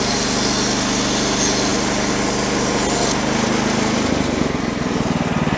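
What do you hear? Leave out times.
A portable band sawmill's small gasoline engine runs at steady full throttle while the band blade saws through a white oak log, with a hiss from the blade over a steady engine drone.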